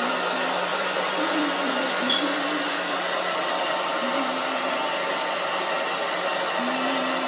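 Hand-held hair dryer running steadily, a constant rush of air over a low motor hum, blowing on a cockatoo.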